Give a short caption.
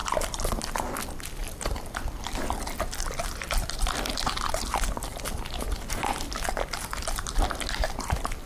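Labrador retriever chewing and crunching raw duck on the bone close to a microphone: a dense run of wet chews and bone cracks.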